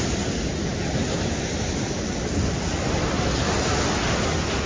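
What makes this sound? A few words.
ocean waves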